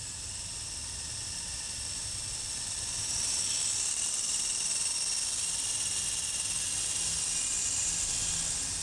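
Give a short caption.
Double Horse 9053 Volitation RC coaxial helicopter in flight, its small electric motors and rotors giving a steady high-pitched whine of several tones whose pitch wavers slightly with throttle.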